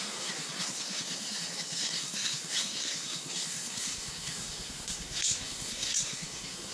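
Rustling and crackling of dense weeds and brush as a tracking dog and people move through it, with two sharp snaps about five and five and a half seconds in.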